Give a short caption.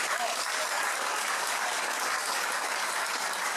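Audience applauding, many hands clapping steadily at the close of a talk.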